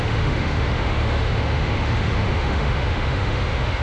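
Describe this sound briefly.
BMW R1200GS Adventure's boxer-twin engine running on the move, under heavy wind noise buffeting the microphone.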